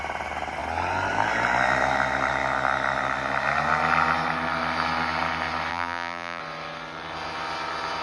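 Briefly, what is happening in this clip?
Paramotor engines and propellers running for take-off.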